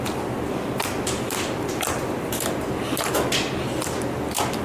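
Fingers poking into pink slime, making sharp popping clicks about twice a second that start about a second in.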